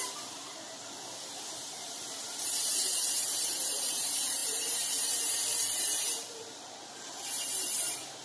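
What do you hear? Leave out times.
High-pitched hiss of compressed air, switching on and off abruptly in four bursts.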